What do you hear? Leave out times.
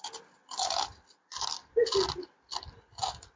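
A crisp murukku, the fried rice-flour spiral snack, crunching as it is bitten.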